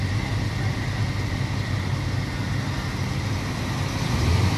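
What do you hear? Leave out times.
Classic cars idling in line, the nearest an early-1960s Cadillac convertible with its big V8 running steadily.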